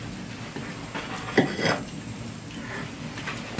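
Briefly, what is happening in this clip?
Plate and food being handled, with a few short clinks and knocks, over the light crackle of an open hearth fire.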